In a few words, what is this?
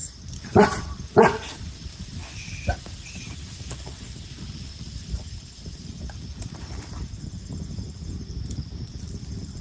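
dog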